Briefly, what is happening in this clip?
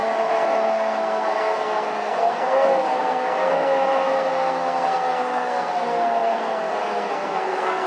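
Interior running sound of a Mercedes-Benz O530 Citaro city bus under way.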